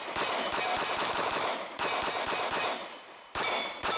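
Mossberg MC2c 9mm pistol fired in a rapid string of about a dozen shots in three quick groups, with steel targets ringing as the rounds hit.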